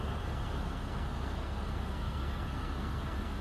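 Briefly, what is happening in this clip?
Helicopter in steady cruising flight, heard from inside the cabin: a constant loud, deep drone with a thin steady whine over it.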